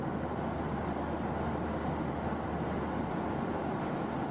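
Steady rush of airflow and engine noise inside a Boeing 737-800 in cruise flight at high altitude.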